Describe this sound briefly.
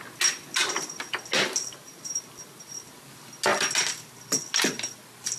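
A cat batting at a wand toy on a carpeted cat tree: bunches of brief scuffs, rustles and clicks.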